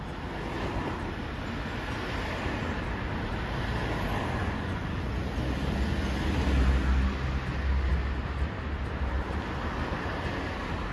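Street traffic noise around a Green Mover LEX low-floor tram creeping toward the stop. A low rumble and hum swells about five and a half seconds in and eases off after nine.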